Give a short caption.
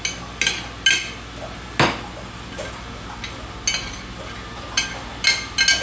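Metal utensil scraping and clinking against a glass baking dish while a noodle bake is scooped out onto a plate.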